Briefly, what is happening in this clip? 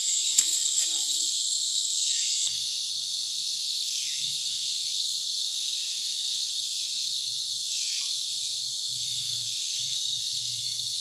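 Dense chorus of forest insects, crickets among them, making a steady high-pitched buzz.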